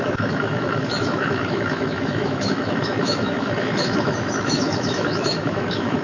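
Small birds chirping in quick, repeated short calls that slide down in pitch, over a steady low rumble of idling boat engines.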